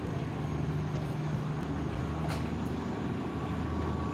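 Darjeeling Himalayan Railway toy train running, a steady low rumble heard from aboard, with a faint steady tone above it. A single brief click comes about two and a half seconds in.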